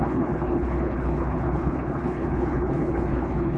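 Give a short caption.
Cabin noise of a Boeing 737-800 airliner: its CFM56 engines running and the air rushing past the fuselage as a loud, steady drone with a low hum.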